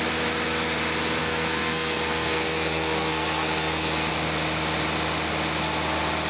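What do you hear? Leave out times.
Cessna single-engine piston airplane's engine and propeller droning steadily in cruise, heard from inside the cabin.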